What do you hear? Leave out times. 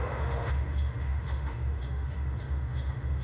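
Steady low rumble of a diesel railcar's engine running.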